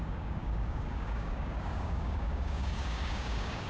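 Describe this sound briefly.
City traffic on a wet, slushy road.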